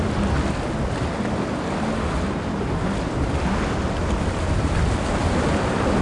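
Strong wind rumbling on the microphone over the steady wash of surf.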